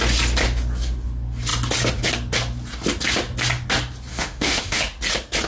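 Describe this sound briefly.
A deck of divination cards being shuffled by hand: a quick, irregular run of soft card flicks and slaps.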